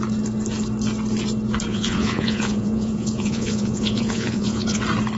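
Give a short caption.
Silicone spatula folding thick banana muffin batter in a glass bowl: irregular wet squishing, scraping and light taps against the glass. A steady low hum runs underneath.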